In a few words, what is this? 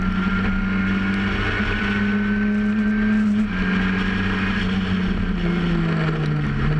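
race car engine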